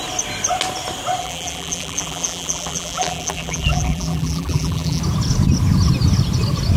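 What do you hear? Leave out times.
Outdoor ambience.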